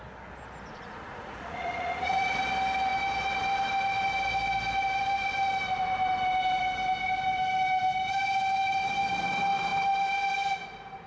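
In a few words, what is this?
steam whistle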